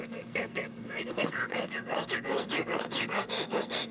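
A person whispering: quick, irregular breathy strokes with no clear words, louder from about one and a half seconds in, over a faint steady low hum.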